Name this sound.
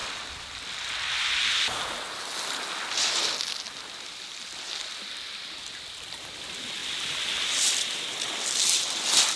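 waves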